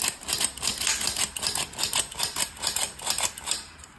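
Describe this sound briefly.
Hand-operated metal flour sifter being worked over a bowl.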